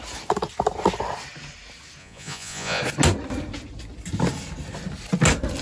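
The two lids of a Dometic CFX3 75DZ dual-zone fridge/freezer being shut one after the other: two sharp thumps a little over two seconds apart, after some lighter clicks and handling noise.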